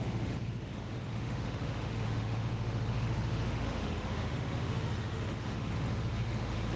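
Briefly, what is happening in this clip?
Junkers Ju 52 trimotor's radial engines droning steadily in cruise flight, heard from inside the corrugated-metal cabin, a low even hum mixed with rushing air noise.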